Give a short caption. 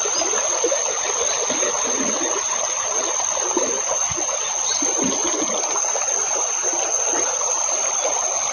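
Shallow stream rippling over stones, with a steady high-pitched insect drone over it and a few brief sharp clicks.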